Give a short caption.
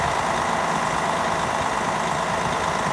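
Crane truck's engine running steadily, powering the boom as it lifts the tank.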